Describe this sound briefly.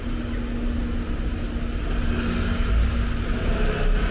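City street traffic.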